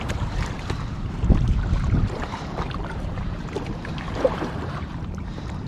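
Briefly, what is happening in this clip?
Wind buffeting the microphone over river water lapping at the bank.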